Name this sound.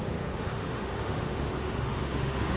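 vehicle engine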